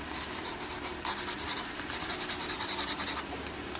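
Graphite pencil scratching quick back-and-forth hatching strokes on sketchbook paper, laying in tone. It comes in faint runs of rapid strokes with brief pauses between them.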